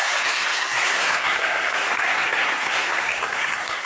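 Audience applauding, a dense steady clapping that starts to taper off near the end.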